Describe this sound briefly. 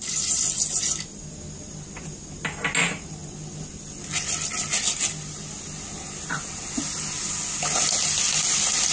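A few short knocks and brief noises.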